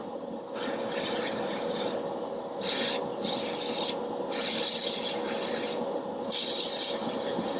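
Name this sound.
airbrush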